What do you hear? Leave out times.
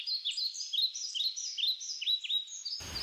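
Birdsong, a bird repeating quick falling chirps.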